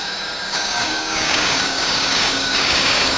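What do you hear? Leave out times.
Small 350 W mini wood lathe running with a steady whine while a hand-held chisel scrapes the spinning softwood spindle.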